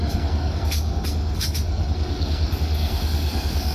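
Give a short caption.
R.J. Corman diesel freight train passing close by: a steady low engine rumble and steel wheels rolling over the rails, with scattered clicks and a few brief faint high wheel squeals.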